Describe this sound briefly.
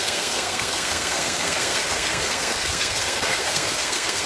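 Heavy wind-driven rain pouring down in a steady, dense hiss.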